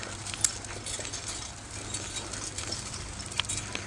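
Bicycle rolling along a concrete path: a steady low hum with scattered light ticks and clicks, a couple of them sharper.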